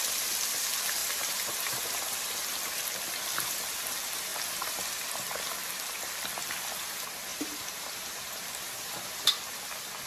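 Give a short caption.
Seasoned chicken wings frying in hot oil in a cast-iron Dutch oven.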